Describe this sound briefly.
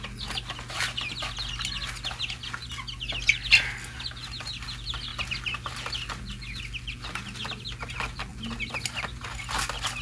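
A flock of 23-day-old chicks cheeping continuously in a dense chorus of short high calls while they peck at grain in a plastic feed tray, with many small clicks of beaks on the tray.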